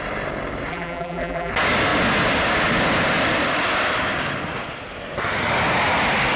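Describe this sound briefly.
AH-64 Apache attack helicopter flying past low, its rotor and turbine sound steady.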